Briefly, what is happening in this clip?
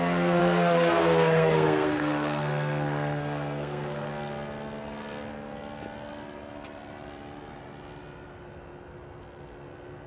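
Saito 1.00 four-stroke glow engine with a Keleo exhaust, in a Hanger 9 P-40 RC model plane, running steadily in flight.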